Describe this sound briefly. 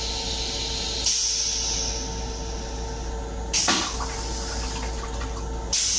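Steady hum of an M7 railcar restroom, broken by about eight short bursts of hissing that come irregularly.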